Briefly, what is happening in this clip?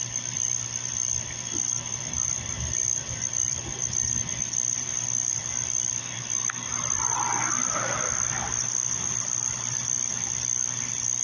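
Small 12-volt water pump running steadily with a low hum, driving water round a DIY vortex fountain, with a steady high-pitched tone over it.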